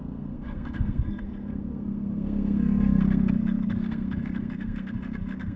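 A vehicle engine hums steadily, swells louder and then fades away near the middle, with a few light clicks.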